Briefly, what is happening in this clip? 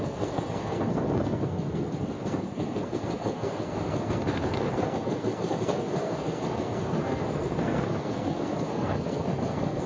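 Indian passenger train running at speed, heard from an open coach door: a loud, steady rumble of wheels on rails with scattered faint clicks.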